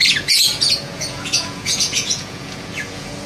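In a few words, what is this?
lovebird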